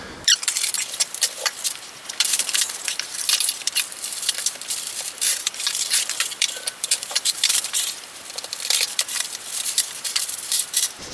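Quick, dense clinks, taps and crinkles of glass pendant shades and bubble-wrap packaging being handled and unpacked, thin-sounding, with no low end.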